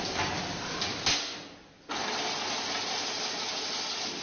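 Semi-automatic chain link fence machine running as it weaves wire into diamond mesh: a steady, dense mechanical noise. A sharp knock about a second in is followed by a short quieter stretch, then the full running noise returns abruptly.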